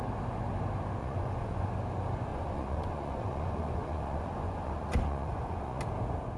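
2011 Mercedes-Benz SL550 retractable hardtop closing: a steady low hum from the roof mechanism, then a sharp thump about four and a half seconds in as the trunk lid shuts, and a lighter click about a second later.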